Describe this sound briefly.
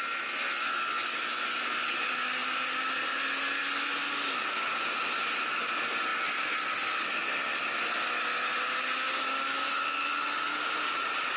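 Motorcycle running at a steady highway cruise, its engine note under heavy wind rush on the microphone.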